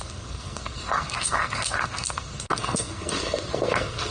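Wet spice paste being ground on a shil-nora: the hand-held grinding stone scrapes over the flat stone slab in short, irregular strokes, with a few sharp stone-on-stone clicks near the end.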